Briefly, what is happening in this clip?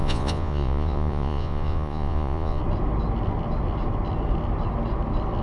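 Steady road and engine rumble of a car driving on a highway, heard from inside the cabin as picked up by a dashcam.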